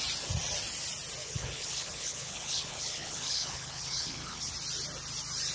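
Pressure washer spray gun spraying a pre-treatment cleaning solution onto a concrete patio: a steady hiss of spray with a low, even hum underneath.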